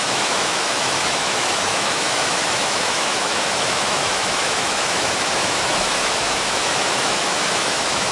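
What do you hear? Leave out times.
Ono Falls, a tall waterfall, pouring steadily: a constant, even rush of falling water.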